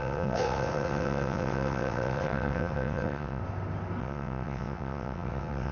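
Door-closing warning beeps of an MTR M-Train, a rapid beeping for about three seconds while the sliding doors close, with a knock as they shut about two and a half seconds in, over the train's steady low hum.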